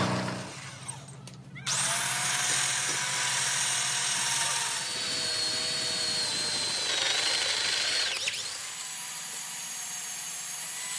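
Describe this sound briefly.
Power tools running in a truck-building workshop, with a steady motor whine.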